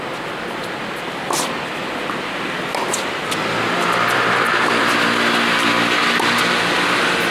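Tennis balls struck by rackets in a rally, several sharp pops, the loudest about three and six and a half seconds in. A steady hum swells in the background over the second half.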